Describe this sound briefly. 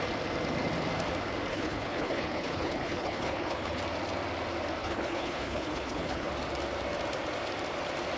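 G-scale model freight cars rolling past on garden-railroad track: a steady rolling rumble of the wheels on the rails, with a few faint clicks.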